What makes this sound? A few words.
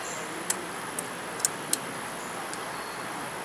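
brake pad clips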